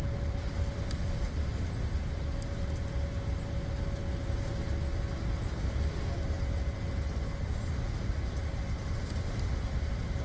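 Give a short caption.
IC CE school bus cruising at highway speed, heard from inside the cabin: a steady low engine and road rumble with a constant whine over it and light rattles.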